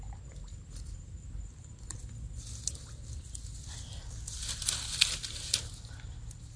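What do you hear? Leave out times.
Hands digging into a muddy bank through dry grass: crackling, crunching rustles of stems and soil.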